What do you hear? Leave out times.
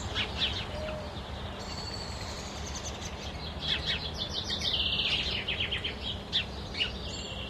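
Songbirds singing and chirping, several calls overlapping: short chirps and quick trills coming and going over a faint steady background hiss.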